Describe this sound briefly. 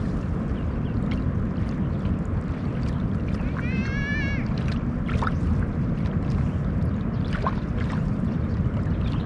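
Small waves of a calm sea lapping at the shoreline: a steady low wash with many little splashes.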